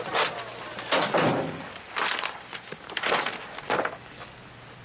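A heavy thump about a second in, with a few lighter knocks, then paper rustling as a sheaf of papers is handled and leafed through.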